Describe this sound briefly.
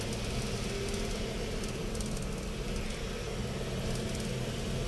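Engine and tyre noise heard from inside a moving vehicle on a paved road: a steady low rumble.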